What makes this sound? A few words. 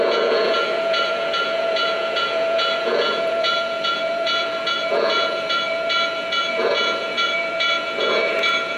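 model train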